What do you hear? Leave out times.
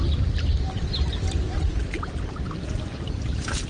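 Shallow rainwater trickling over flooded ground under a low, uneven rumble.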